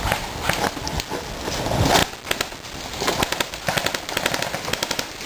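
Airsoft guns firing a series of sharp single shots, a few a second, irregularly spaced and coming more thickly in the second half.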